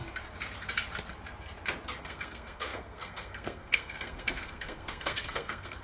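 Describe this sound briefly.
Irregular light clicks and taps of plastic and wire connectors as the control board housing and its wiring are fitted back into a split air conditioner's indoor unit.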